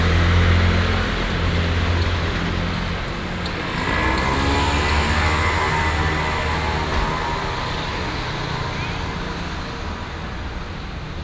Ln., Chikan S. Rd., Ziguan Dist., Kaohsiung City - At the intersection
At the intersection, Traffic sound, Construction sound, Bird sound
Binaural recordings, Sony PCM D100+ Soundman OKM II